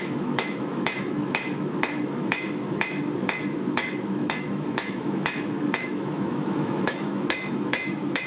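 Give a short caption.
Hand hammer forging a red-hot bar of 1095 carbon steel on an anvil.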